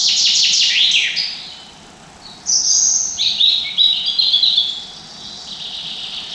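Songbirds singing in woodland: a quick run of high notes, each sliding downward, at the start and again at the end, and a different high twittering phrase about two and a half seconds in.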